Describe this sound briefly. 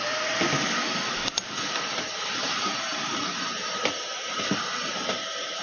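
Deerma DX700 600-watt corded stick vacuum running steadily: a whooshing suction hiss with a faint steady motor whine as its floor brush is pushed over hardwood floor. A few faint clicks come through now and then.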